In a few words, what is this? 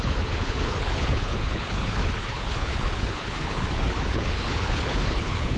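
waterfall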